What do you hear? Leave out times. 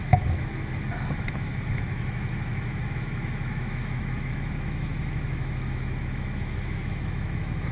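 Steady low machinery drone of a drilling rig heard during a ride up the derrick on a manrider hoist.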